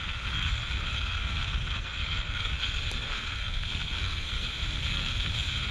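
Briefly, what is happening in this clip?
Motorcycle riding along a road: wind buffeting the camera microphone over the steady running of the bike's engine.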